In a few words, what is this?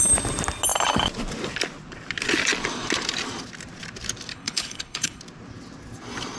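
pick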